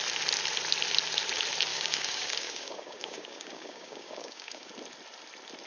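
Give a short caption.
Food frying in a hot pan.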